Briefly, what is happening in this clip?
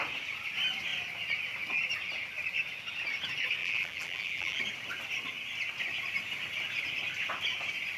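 A flock of young broiler chicks peeping continuously, many high chirps overlapping, with a few scattered sharp clicks or knocks.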